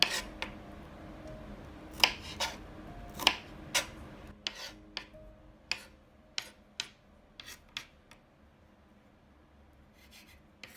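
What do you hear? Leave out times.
Ceramic kitchen knife chopping onion on a cutting board: irregular sharp knocks of the blade against the board, some in quick pairs, thinning out and getting quieter.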